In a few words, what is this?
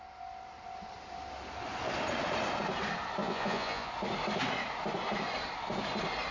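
freight train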